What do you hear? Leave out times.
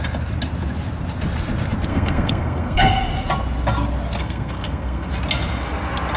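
Metal wrench clinking on the steel caliper bolts of a rear brake caliper as the bolts are loosened: scattered metallic clinks with a slight ring.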